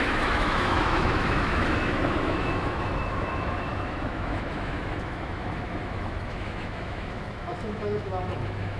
Ascolto il tuo cuore, città. I listen to your heart, city. Several chapters **SCROLL DOWN FOR ALL RECORDINGS** - Round Noon bells on Sunday in the time of COVID19 Soundwalk
"Round Noon bells on Sunday in the time of COVID19" Soundwalk
Chapter XVIII of Ascolto il tuo cuore, città. I listen to your heart, city
Sunday, March 22th 2020. San Salvario district Turin, walking to Corso Vittorio Emanuele II and back, twelve days after emergency disposition due to the epidemic of COVID19.
Start at 11:45 p.m. end at 12:20p.m. duration of recording 35'30''
The entire path is associated with a synchronized GPS track recorded in the (kmz, kml, gpx) files downloadable here:
Piemonte, Italia, 22 March 2020